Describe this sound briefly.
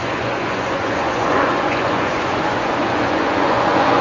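Electric freight train with container wagons passing on the line.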